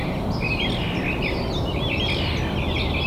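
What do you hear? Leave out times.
A chorus of birds chirping and calling, with many short calls overlapping throughout, over steady low background noise.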